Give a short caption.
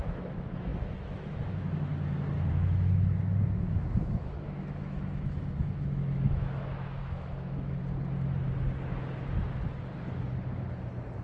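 A distant engine passing.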